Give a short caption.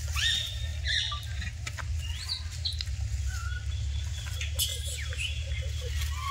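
Outdoor ambience with scattered short, faint chirps and squeaks and a few light clicks, over a steady low rumble.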